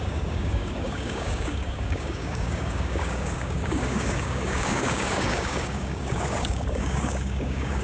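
Floodwater sloshing and washing, with a louder swell about halfway through.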